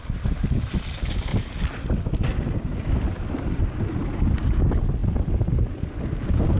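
Wind buffeting the microphone over the rumble and rattle of a mountain bike rolling downhill on a dirt trail and across a wooden plank bridge, with many sharp clicks and knocks. It gets louder near the end.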